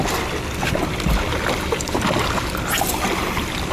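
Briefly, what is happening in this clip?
Water lapping and splashing against the hull of a small skiff drifting on calm sea, with scattered small splashes and a low rumble of wind on the microphone.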